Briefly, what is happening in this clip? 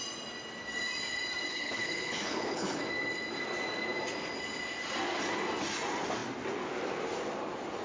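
CSX freight train rolling by, its steel wheels clattering rhythmically over the rail joints.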